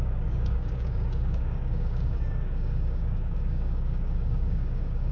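Semi truck's diesel engine running steadily at low speed, heard from inside the cab as a constant low rumble.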